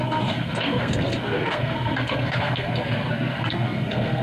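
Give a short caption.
Spoons and forks clicking and scraping against ceramic bowls and plates while eating, in irregular light clinks.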